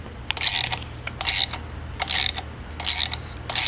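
Socket ratchet turning a long screw into place: five short bursts of pawl clicking, a little under a second apart, one on each back-swing of the handle.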